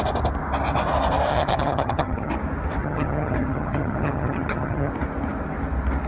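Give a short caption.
Pens writing faintly on diary paper.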